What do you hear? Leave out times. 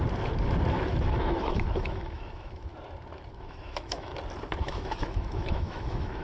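Mountain bike ridden along a dirt trail, heard through a GoPro Hero3: wind rumble on the microphone, tyre noise and the rattle of the bike over bumps.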